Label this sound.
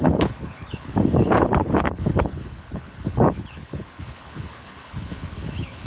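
handling noise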